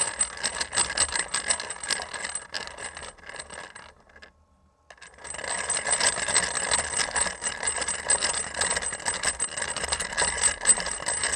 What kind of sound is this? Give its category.
Sound effects > Objects / House appliances